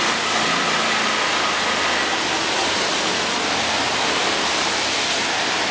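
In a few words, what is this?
rain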